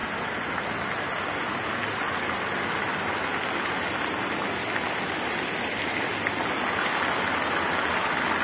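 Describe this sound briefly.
Large tiered fountain's water jets splashing down into its basin.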